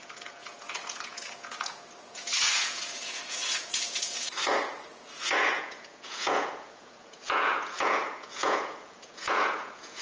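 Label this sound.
knife chopping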